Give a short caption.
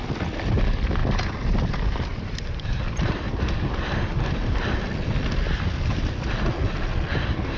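Mountain bike ridden fast down a dirt singletrack: wind rushing over the microphone, with tyre rumble on dirt and frequent rattles and knocks from the bike over rough ground.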